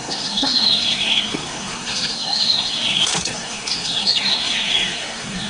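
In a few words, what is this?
bulbul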